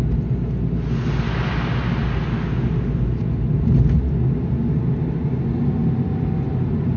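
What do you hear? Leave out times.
Steady low rumble of a moving Audi car, heard from inside the cabin.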